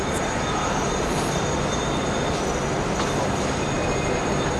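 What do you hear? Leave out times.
Steady low rumble of background noise, even and unbroken, with no speech.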